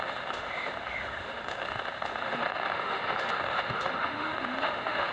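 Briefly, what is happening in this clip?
Transistor radio's loudspeaker hissing with static as its dial is tuned between stations, with faint wavering whistles.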